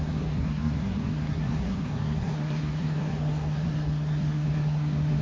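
Cessna 182 single-engine propeller plane flying overhead, a steady low drone with no change in pitch or loudness.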